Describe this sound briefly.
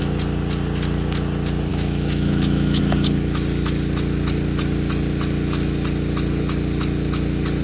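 Weathertec 10-67 big-gun impact sprinkler running.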